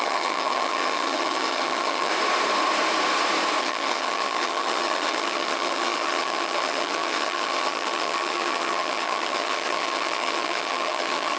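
Steady hum and whine of a Hengli HSA1505 belt furnace running: its VFD-driven belt-drive gear motor at speed, with the cooling blowers running under it. The motor is loud enough to cover the fans.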